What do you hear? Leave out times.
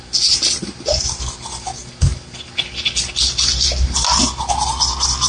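Manual toothbrush scrubbing teeth, faint, in short scratchy strokes with a few clicks.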